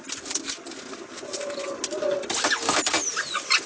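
Scattered light clicks and knocks of hands and tools working on wooden door framing, with a few sharper taps about two and a half to three seconds in.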